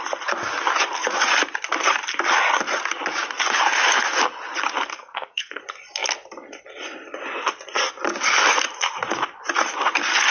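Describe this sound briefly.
Crunching and chewing of refrozen crushed ice mixed with milk powder, close to a clip-on microphone. Long runs of dense crackling crunches are broken by three short pauses.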